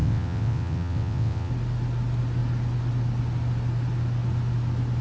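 Steady low hum with a faint even hiss, unchanging throughout: background noise of the recording, with no other sound.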